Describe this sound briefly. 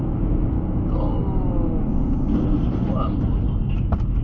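Steady road and engine rumble inside a moving car.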